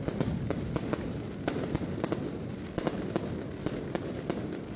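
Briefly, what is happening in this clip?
Mascletà.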